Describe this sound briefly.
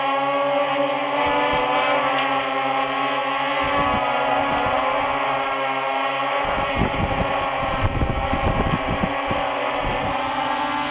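Walkera Scout X4 quadcopter's four motors and propellers whirring steadily as it flies overhead.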